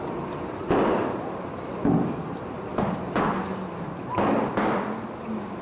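A series of about six sharp bangs and crashes over some four seconds, each with a short smeared tail, at a burning building.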